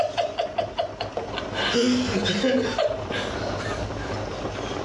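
A man laughing, a quick run of short ha-ha pulses in the first second and a half, then a short vocal sound about two seconds in. A steady low hum and hiss runs underneath and is all that remains after about three seconds.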